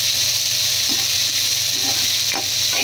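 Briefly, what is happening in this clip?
Freshly added chopped onions and green chillies sizzling steadily in hot oil in a kadhai. A metal spatula stirs them, clicking and scraping against the pan now and then.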